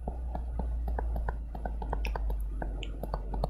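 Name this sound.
stylus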